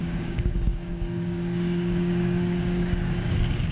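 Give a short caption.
Racing sidecar outfit's engine idling steadily.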